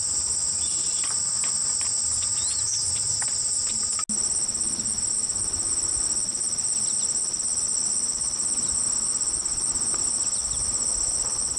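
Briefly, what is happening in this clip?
Steady, high-pitched chorus of singing insects, an unbroken shrill trill in two high pitches.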